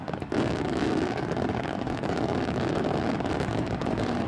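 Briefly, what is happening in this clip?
Starmine fireworks: many shells bursting in quick succession, a dense run of booms and crackles.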